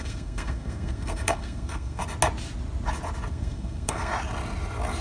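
Black marker pen writing and drawing on a sheet of paper: a run of short pen strokes and taps on the page, with a longer stretch of strokes about four seconds in.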